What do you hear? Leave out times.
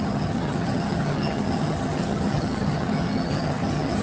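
Steady low background rumble with a couple of soft knocks.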